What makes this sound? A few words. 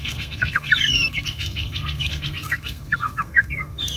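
birds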